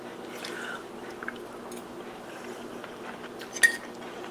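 A person quietly chewing a mouthful of pot roast beef, soft and faint, with one sharper click near the end.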